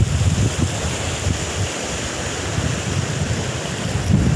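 Small waves breaking and washing up on a sandy beach, a steady hiss of surf, with wind buffeting the microphone in an uneven low rumble.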